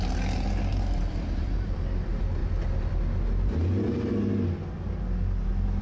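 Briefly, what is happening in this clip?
Pro Street Chevy Nova's engine rumbling low and steady as the car cruises at low speed, heard from inside the car.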